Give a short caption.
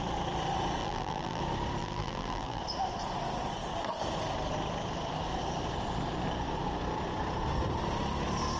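Go-kart engine running at speed, its pitch rising and falling as the kart accelerates out of corners and slows into them, heard from onboard the kart.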